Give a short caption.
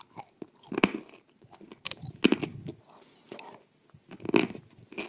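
Mouth sounds of a person eating a thick, wet white paste of chalk and clay from a spoon: irregular crunching and chewing with sharp clicks and smacks.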